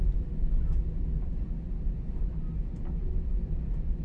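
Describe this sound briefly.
Airbus A320 cabin noise while taxiing: the engines and the rolling of the airliner make a steady low rumble with a faint hum.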